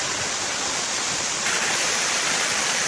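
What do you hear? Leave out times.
Waterfall cascading over rocks: a steady, dense rush of falling water. Its level and tone shift abruptly a few times.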